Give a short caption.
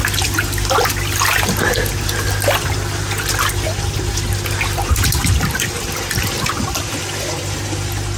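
Water splashing in a shallow koi bowl as a large koi moves and is handled for measuring.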